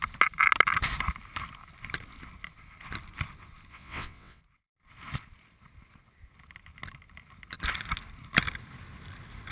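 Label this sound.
snowboard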